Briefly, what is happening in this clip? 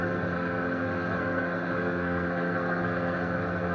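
A Beechcraft Baron B55's remaining left engine, a Continental IO-470 flat-six, running steadily in flight, heard inside the cabin over the rush of air. The right engine is shut down with its propeller feathered, so the twin is flying on one engine.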